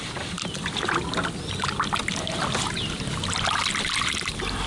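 Lake water splashing and trickling at a wooden boat's side as a caught hampala is lowered in by hand and released, with scattered light knocks on the hull.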